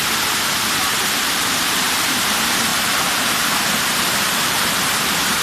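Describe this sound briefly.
A waterfall cascading down sloping rock slabs, a steady, unbroken rush of water.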